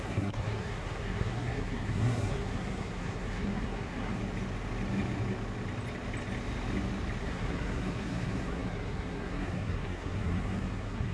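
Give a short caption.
Car engines running at low speed as a line of cars, classic V8s among them, rolls slowly past one after another, a steady low engine sound that swells and fades as each car goes by.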